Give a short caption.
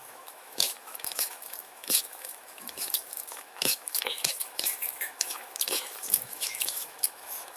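Close-miked eating by hand: chewing mouthfuls of rice and paneer curry, with fingers squishing rice and curry together on the plate, heard as a run of irregular short clicks and smacks.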